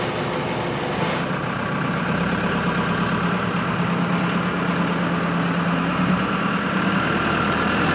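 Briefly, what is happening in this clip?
Rough-terrain forklift's engine running as it tows a tractor in a pull-start attempt.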